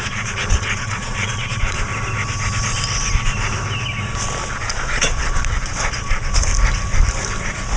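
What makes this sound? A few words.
dog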